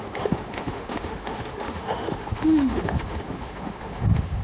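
A horse trotting on an arena's sand surface: repeated muffled hoofbeats, with a louder low thump about four seconds in.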